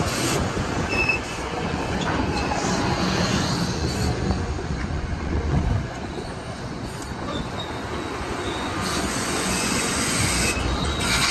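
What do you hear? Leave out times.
NJ Transit Arrow III electric multiple-unit passenger cars rolling past at close range: a steady rush of steel wheels on rail.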